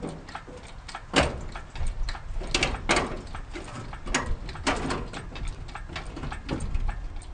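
Orange hydraulic engine hoist being pumped by hand against the chained engine: a string of creaks and clanks, about one stroke a second, louder from about one and a half seconds in.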